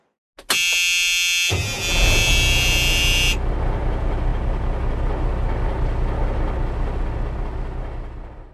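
Snow groomer's engine running with a steady low rumble that fades away near the end, while a loud, steady, high-pitched buzzer tone sounds over it for about the first three seconds.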